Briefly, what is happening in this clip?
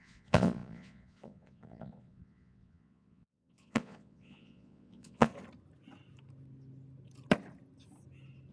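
Partly filled plastic water bottle being flipped and hitting a tiled floor again and again.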